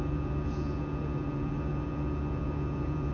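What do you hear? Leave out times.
Airliner jet engines heard from inside the passenger cabin: a loud, steady drone with a low hum and several steady tones above it, unchanging in level.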